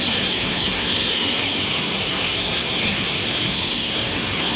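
Waste circuit board recycling line running: a loud, steady machine noise with a strong hiss and a low hum underneath.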